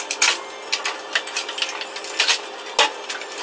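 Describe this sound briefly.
Irregular sharp clicks and metallic clinks of hand pliers snipping and pulling at wires and plastic parts, as the electrical box of a wall-mounted air-conditioner indoor unit is stripped apart. The clicks come in clusters with short pauses between them.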